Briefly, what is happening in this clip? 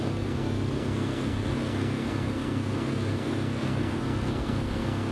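Volvo Penta marine engine running steadily under way: a constant low drone with a hiss of noise over it.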